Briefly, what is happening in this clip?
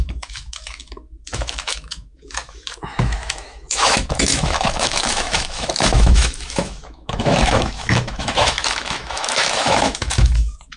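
Panini basketball card boxes and foil packs being torn open by hand: repeated bursts of tearing and crinkling.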